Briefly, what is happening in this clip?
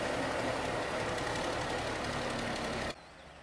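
Heavy diesel trucks running on a mountain road, in several short takes. In one take an engine's pitch rises several times in steps as it pulls away.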